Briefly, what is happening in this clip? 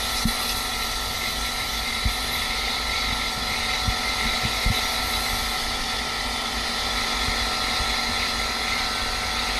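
Compressed air hissing steadily from an air-hose blow gun as it blows dirt and old insulation out of the runners of an aluminum upper intake manifold, with a few light knocks.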